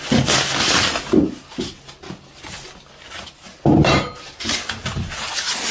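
Packing paper and foam rustling as clay-thrower parts are unwrapped, with one loud metallic clank about three and a half seconds in as the thrower's black metal frame piece is handled and set down on the table, ringing briefly.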